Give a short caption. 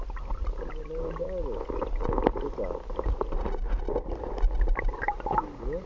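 Muffled underwater sound picked up by a camera held in a waterproof housing beneath the surface: water gurgling and a low rumble, with scattered clicks and knocks against the housing or stones.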